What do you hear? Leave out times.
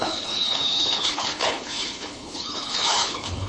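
Young domestic kittens mewing.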